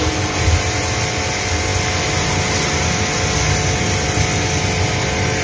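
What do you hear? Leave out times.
Pressure washer running steadily, its pump motor humming while the jet of water sprays onto a car.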